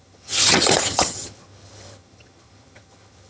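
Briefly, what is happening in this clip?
Pages of a spiral-bound sketchbook being turned one after another, each turn a short papery rustle, about six in all with near silence between.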